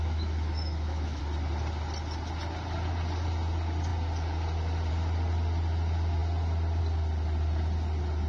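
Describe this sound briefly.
Bulldozer's diesel engine running steadily, a low even drone.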